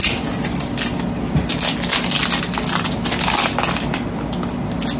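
Plastic wrapper of a baseball card pack being torn open and crinkling as the stack of cards is pulled out, a rapid irregular crackle that is densest in the middle.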